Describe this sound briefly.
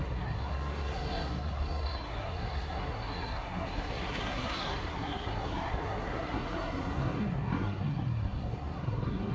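Motorcycle riding through traffic: steady low rumble of wind, road and engine noise.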